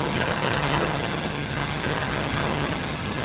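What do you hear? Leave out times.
Freight train of open gondola wagons rolling past, its steel wheels running over the rails with a steady rumble and clatter.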